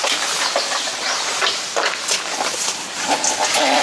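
Scattered light clicks and clinks of metal parts being handled at a tractor's rear hitch while an implement is coupled, over a faint hiss.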